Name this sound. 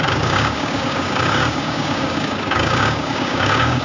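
motor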